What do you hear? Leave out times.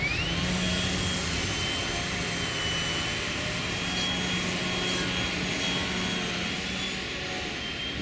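Aeroworks SU-31 radio-controlled aerobatic model plane flying overhead: its motor and propeller give a steady whine whose pitch rises and falls as the plane manoeuvres.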